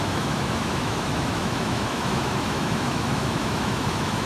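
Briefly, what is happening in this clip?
Mountain river rapids rushing steadily over boulders.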